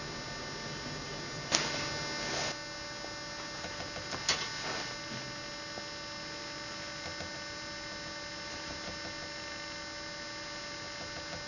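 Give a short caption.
Steady electrical hum made of several fixed tones.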